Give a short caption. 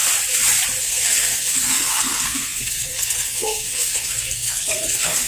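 Steady hiss of a lit gas stove burner.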